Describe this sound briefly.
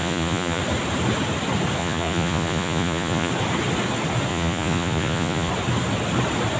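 Batu Santek waterfall pouring into its rocky plunge pool: a steady, even rush of falling water.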